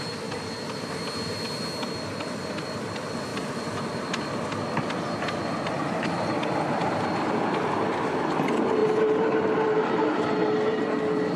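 Vulcan RM 50 diesel railcar drawing closer and rolling slowly past, its running noise growing louder, with wheels clicking irregularly over the rail joints and a thin steady high whine.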